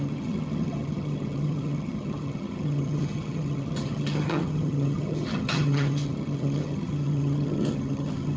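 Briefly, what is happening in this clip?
A low, steady hum under four sharp knocks and clicks of kitchen handling, like things being taken from an open refrigerator and set down.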